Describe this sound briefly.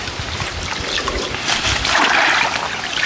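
Feet wading and splashing through shallow muddy water.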